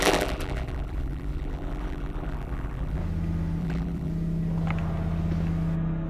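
A steady low droning hum, with a brief loud rush of noise just after the start. A second, higher steady tone joins for a few seconds in the middle, along with a couple of faint clicks.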